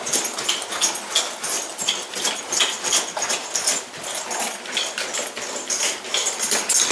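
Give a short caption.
A horse's hooves on sand footing as it moves around a round pen: a continuous, irregular run of soft hits and scuffs.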